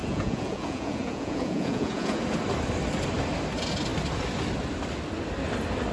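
Kalka–Shimla narrow-gauge toy train running, heard from an open coach doorway: a steady rumble and rattle of the coaches and wheels on the rails.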